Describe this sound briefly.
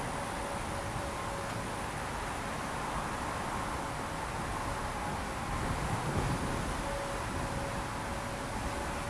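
Twin 70 mm electric ducted fans of a model F-22 jet in flight, a thin steady whine at a distance over wind rumble on the microphone.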